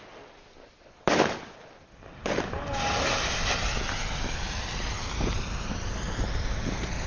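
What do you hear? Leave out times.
Funke consumer fireworks going off.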